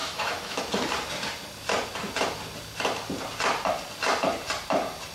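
A screw fitted with a rubber grommet being turned in by hand through a plastic gauge bracket, giving an irregular run of short creaks and clicks, about three a second.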